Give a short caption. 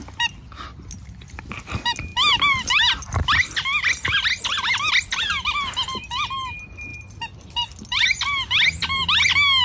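Yellow Labrador chewing a rubber toy football.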